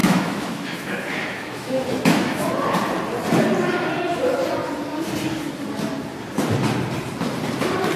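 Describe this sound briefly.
Dull thuds of boxing gloves landing during sparring, about half a dozen hits spaced irregularly, with low voices in the background.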